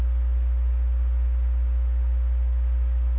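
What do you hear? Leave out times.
Steady low electrical hum from the recording chain, with faint higher tones above it and no other sound.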